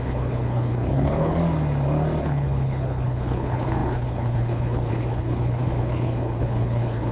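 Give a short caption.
ATV engine running while being ridden, holding a steady pitch with short throttle blips.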